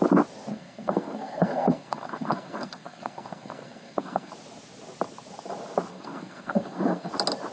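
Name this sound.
handling noise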